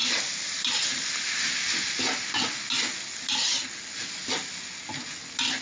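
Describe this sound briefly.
Metal spatula scraping and knocking against a metal wok in irregular strokes while stir-frying bamboo shoots and glass noodles, over a steady sizzle.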